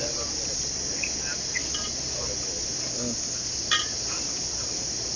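Steady high-pitched insect chorus, with a few short clicks about four seconds in and again near the end.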